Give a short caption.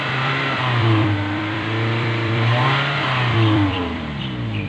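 Toyota Innova engine and exhaust, revved up and down repeatedly to blow carbon out of the exhaust during a decarbonising treatment, sending out smoke.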